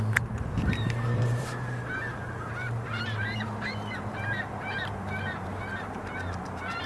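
Geese honking repeatedly, short calls about two a second starting about two seconds in, over a steady low rumble. A few sharp crunching clicks come about half a second in, from the beaver gnawing the log.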